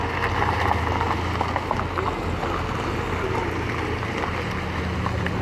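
Sports car engines idling steadily with a low hum, under wind noise, with a few short clicks in the first two seconds.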